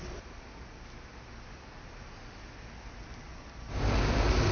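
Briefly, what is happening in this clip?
City street ambience.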